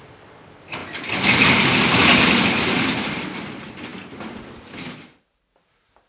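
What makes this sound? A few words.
roller shutter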